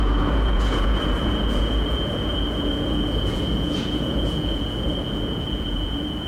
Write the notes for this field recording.
The arch into Ritterhof is closed by very impressive iron barred gates. One can only stand and look through while the traffic behind speeds past. An alarm rings forever. Two magpies fly over in silence.